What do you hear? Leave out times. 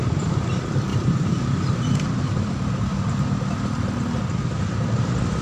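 Road traffic crossing the level crossing: motorcycle, car and bus engines rumbling steadily, rising as a heavy vehicle passes.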